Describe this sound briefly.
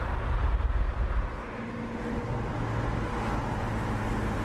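A 2006 Nissan 350Z's 3.5-litre V6 heard from inside the cabin while driving: the engine note rises as the car pulls through a gear.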